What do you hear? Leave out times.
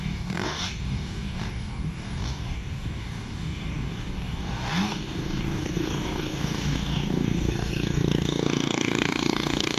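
Dirt bike engines running on an off-road track.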